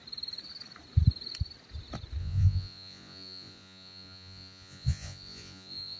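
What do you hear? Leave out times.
Insects trilling steadily at a high pitch in faint pulsing swells, with a few scattered low thumps.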